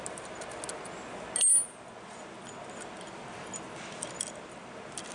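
Small metallic clicks of a hex key and the steel head of a Halder assembled hammer being worked apart by hand, with one brief, bright metallic clink about one and a half seconds in. Steady background noise underneath.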